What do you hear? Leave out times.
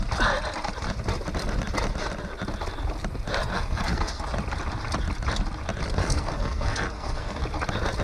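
Mountain bike running fast down a dirt forest trail, heard from a camera on the rider: a steady rumble of tyres over dirt and leaves with constant clattering and rattling from the bike, and wind on the microphone.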